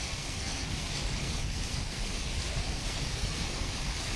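Heavy rain pouring onto a concrete rooftop: a steady, even hiss with a low rumble underneath.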